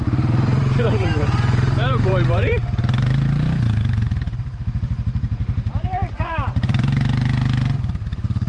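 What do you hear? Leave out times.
ATV engine running under load, its pitch stepping up and down with the throttle.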